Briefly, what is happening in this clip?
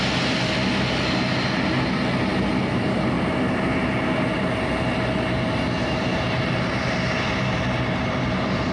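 Airbus A330-243 jet engines during the landing roll-out on a wet runway: a steady, even rush of engine noise with a constant whine held throughout.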